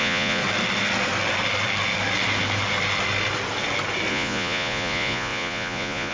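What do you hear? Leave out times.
HO-scale model steam locomotive (Roco class 23, 2-6-2) and its coaches running along the layout track. A few light clicks come first.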